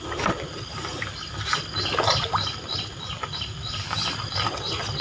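A single sharp knock about half a second in, then faint, high-pitched animal chirps repeating a few times a second.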